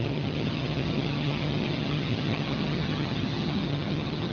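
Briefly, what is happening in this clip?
Shallow rocky stream running over stones: a steady rush of water.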